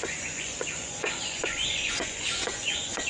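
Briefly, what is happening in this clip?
Cleaver chopping on a wooden cutting board.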